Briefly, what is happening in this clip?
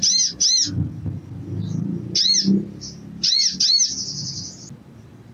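Male olive-backed sunbird calling excitedly.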